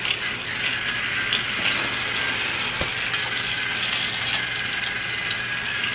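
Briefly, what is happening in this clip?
Battery-powered toy Thomas train running on plastic track: a steady whirring, rattling gear-motor sound.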